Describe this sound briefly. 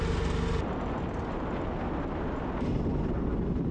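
Auto-rickshaw engine running steadily, heard from inside the open cabin.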